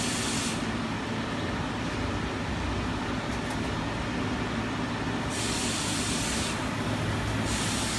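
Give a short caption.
Steady hum of nearby machinery.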